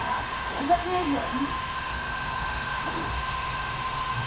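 Hair dryer running steadily with a constant whine, blowing over newborn puppies to dry them.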